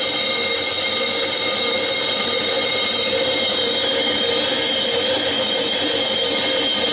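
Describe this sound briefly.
Lathe running with a flywheel turning on its arbor: a steady mechanical whine made of several high tones that holds level throughout.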